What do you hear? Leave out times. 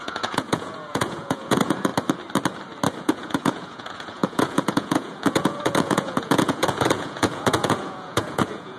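Aerial fireworks exploding.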